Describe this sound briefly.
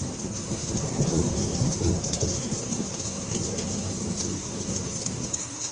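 Thunderstorm: a heavy downpour hissing steadily under almost continuous rolling thunder.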